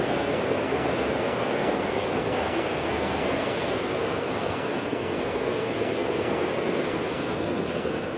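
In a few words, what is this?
freight train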